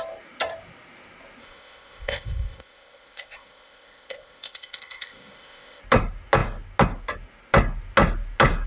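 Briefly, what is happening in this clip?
Hand tools on a sway bar link's ball-joint nut: a ratchet holding a Torx 40 bit clicks in a quick run.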